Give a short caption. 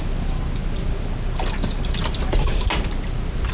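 Water splashing in a small plastic paddling pool as an Alaskan Malamute steps in and stirs the water with his front paws and muzzle.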